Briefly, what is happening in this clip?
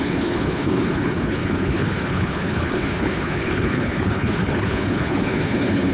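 A heritage train of red wooden carriages rolling past close by, a steady rumble of wheels on the rails.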